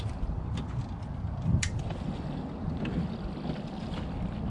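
Wind rumbling on the microphone out on an open boat, with a few sharp clicks and one louder knock a little under two seconds in.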